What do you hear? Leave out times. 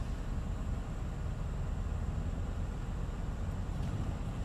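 Volvo L90F wheel loader's diesel engine running with a steady low rumble as the machine moves slowly.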